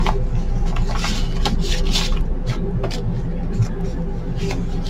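Paper rustling and sliding as cards and tags in a handmade paper journal are handled and turned, in soft irregular swishes with a few light taps.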